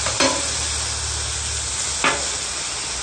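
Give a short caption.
Sliced steak and diced onions and peppers sizzling on a hot steel flat-top griddle. A metal spatula scrapes and clacks against the cooktop over and over as it tosses them together.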